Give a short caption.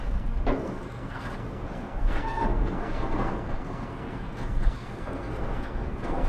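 Steady low drone from the engines of the tug pushing a passing Great Lakes barge, with gusts of wind on the microphone and indistinct voices.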